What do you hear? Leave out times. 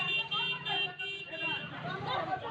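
Loud voices of several people talking over one another.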